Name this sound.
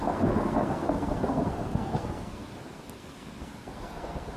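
thunderstorm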